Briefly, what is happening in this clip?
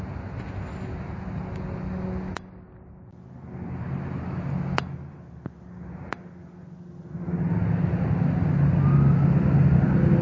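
Distant engine rumble with a low hum.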